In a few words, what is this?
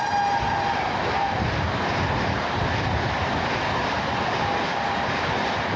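train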